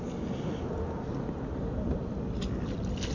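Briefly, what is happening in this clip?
Wind buffeting an action camera's microphone on a kayak, with water splashing against the hull and scattered knocks from handling.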